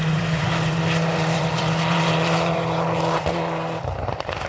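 Mitsubishi Lancer Evolution rally car's turbocharged four-cylinder engine running flat out, its note held steady at high revs. About four seconds in the throttle lifts, the note drops away and crackling follows.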